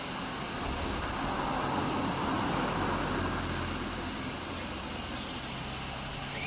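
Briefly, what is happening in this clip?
Large brown cicadas (Graptopsaltria nigrofuscata) shrilling in a steady, continuous chorus.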